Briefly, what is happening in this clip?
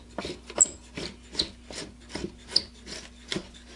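Handling noise from a Black & Decker 1 hp router being turned and gripped on a wooden workbench: irregular clicks, knocks and rubbing of its plastic and metal housing.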